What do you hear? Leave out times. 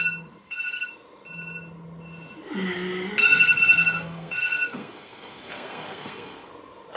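An alarm ringtone beeping in a run of short, high-pitched bursts.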